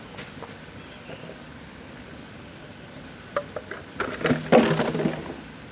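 An insect chirping steadily, a short high chirp nearly twice a second. About three and a half seconds in comes a cluster of knocks and clattering, loudest at a sharp knock about four and a half seconds in, with one more knock shortly after.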